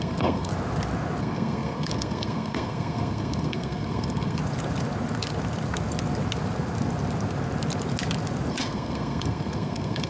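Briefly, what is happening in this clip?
Wood fire crackling in a fireplace: a steady low hiss of burning logs with irregular sharp pops and snaps.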